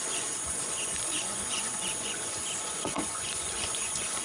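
Insects in a steady high-pitched whine, with a short high chirp repeating two or three times a second. About three seconds in come two sharp clicks in quick succession; the second is the loudest sound.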